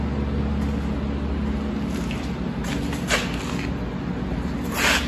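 Steady low room hum, with two short hissing scuffs: a brief one about three seconds in and a slightly longer one about four and a half seconds in.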